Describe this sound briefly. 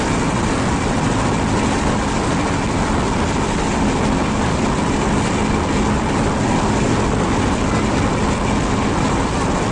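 Express passenger train running at speed, heard from the open doorway of a coach: a loud, steady din of wheels on rails and rushing air, with no let-up.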